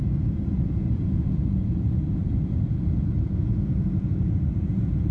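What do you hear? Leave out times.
Steady low rumble of a Boeing 747-8 airliner's four GEnx engines and rushing airflow, heard from inside the passenger cabin during the climb after takeoff.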